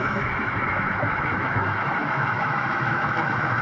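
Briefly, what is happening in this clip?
Scuba diver breathing underwater through a regulator, heard from close by.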